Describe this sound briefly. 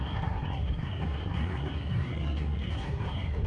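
Night insects chirping in a steady, evenly spaced rhythm, over the low rumble of freight tank cars rolling slowly on the rails, with a few sharp clanks and some metallic scraping from the wheels and couplers.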